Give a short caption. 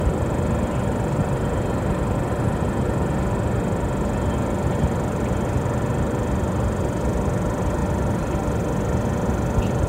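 Steady low rumble of an idling vehicle, heard from inside its cabin, with a faint even hum over it.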